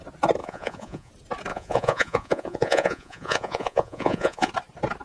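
Jaguar XK8 rear exhaust silencer and pipe knocking and rattling against the car's underbody and lift as they are wiggled free by hand: a run of irregular metal knocks and clicks.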